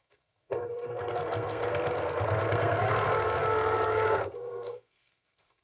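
Electric sewing machine stitching a seam through pieced quilt blocks: a click, then the machine runs steadily for about four seconds with rapid, even needle strokes and stops.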